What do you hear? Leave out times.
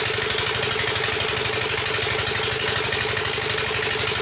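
Engine of a well-drilling rig running steadily under load as the drill bores into hard ground.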